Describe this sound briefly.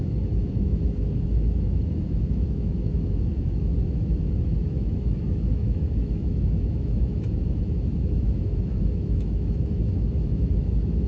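Airbus A320-family jet heard from inside the cabin on final approach: a steady engine and airflow rumble with a faint steady hum.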